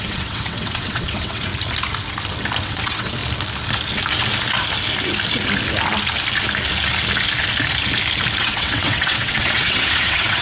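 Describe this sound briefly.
Pomfret steaks frying in plenty of hot oil in a frying pan.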